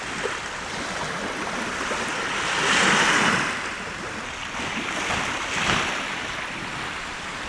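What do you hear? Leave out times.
Lake Baikal waves washing onto the shore, several surges rising and falling.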